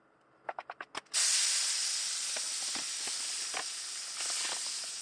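Chopped tomato going into hot olive oil in a frying pan: a few quick knocks, then a sudden loud sizzle about one and a half seconds in that settles into steady frying with scattered crackles.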